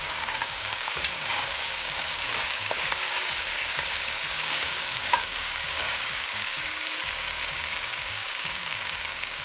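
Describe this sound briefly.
Goat meat sizzling in hot coconut oil in a Dutch pot as chopped peppers, onion and thyme are stirred in, a steady frying hiss. A few sharp clinks of the stirring utensil against the pot break through it.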